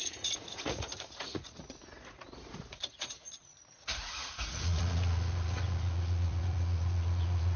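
Keys jingling and clicking at the ignition. About four seconds in, a brief crank, then the Chevrolet Silverado's 4.3-litre V6 catches at once and settles into a steady idle. It runs smoothly, without misfires, on a new distributor cap and rotor that have cured the weak spark on cylinders 1 and 2.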